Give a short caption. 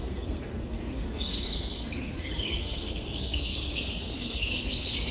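A dense chorus of many birds chirping and calling at once, unbroken, over a low steady rumble.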